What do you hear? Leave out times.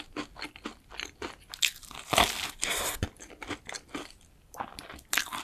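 Close-miked chewing of a custard cookie choux, its crisp cookie-crust topping crunching and crackling between the teeth.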